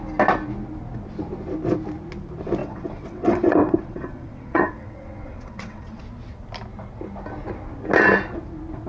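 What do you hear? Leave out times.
A cleaver knocking on a wooden chopping board as roasted rattan shoots are split and peeled. There are a handful of separate sharp knocks.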